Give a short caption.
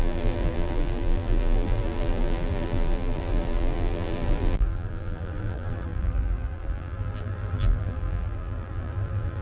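Farm machinery running, heard from inside the cab.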